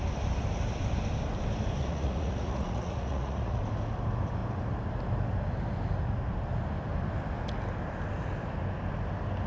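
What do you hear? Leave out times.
Steady low outdoor rumble with no distinct events.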